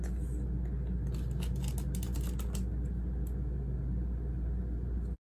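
A run of quick, light clicks and taps from hands handling a lace front wig at the hairline, over a steady low hum. The sound cuts out abruptly near the end.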